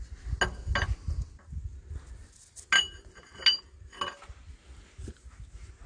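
A socket wrench worked on the connecting-rod bolts of a tractor engine: metal clinking against metal about five times, a few of the clinks ringing briefly.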